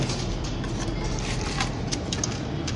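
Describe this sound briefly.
Scattered light clicks and rustles of wires and cables being handled and pressed into place inside an opened car stereo head unit resting on bubble wrap.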